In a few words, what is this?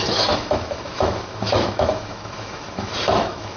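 spatula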